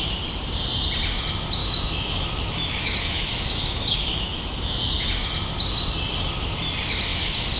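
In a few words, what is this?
outdoor ambience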